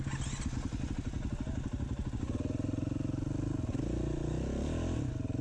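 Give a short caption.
KTM EXC-F four-stroke enduro motorcycle engine revving up and down under load as the bike climbs a dirt trail.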